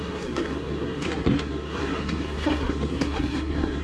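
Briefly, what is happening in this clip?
Steady low mechanical hum of a running motor.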